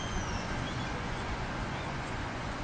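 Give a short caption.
Steady outdoor city background: a low rumble of traffic.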